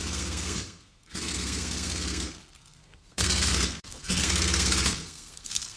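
A gun firing full-automatic bursts very close by, five bursts of about a second each, with short gaps between them and two of them nearly back to back in the middle.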